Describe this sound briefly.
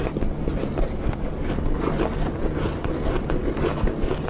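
Close-miked chewing and crunching of soft shaved ice, a dense continuous crackle, with a spoon scraping and scooping through the ice in the bowl.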